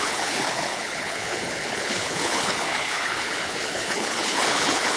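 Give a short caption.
Small sea waves breaking and washing over a pebble beach.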